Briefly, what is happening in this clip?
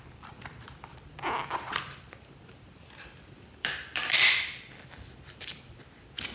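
Purple slime being pulled out of a plastic mould and kneaded by hand: irregular sticky crackles and pops.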